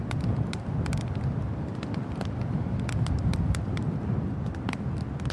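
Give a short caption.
Wood bonfire burning: irregular sharp crackles and pops from the burning firewood over a steady low rumble.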